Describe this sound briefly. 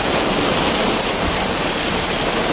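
Heavy rain from a severe thunderstorm pouring down in strong, gusting wind: a steady, dense hiss of downpour that never lets up.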